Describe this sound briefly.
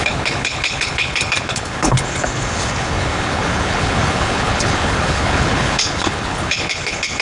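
Knife blade worked quickly along a thin wooden stick, in two runs of fast clicking strokes with single sharp knocks between them, over a steady hiss of rain.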